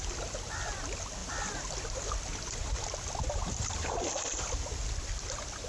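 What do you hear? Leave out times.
Small waves lapping against shoreline rocks.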